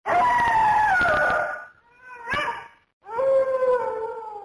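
Dog howling: two long calls that sag in pitch, with a short call rising and falling between them.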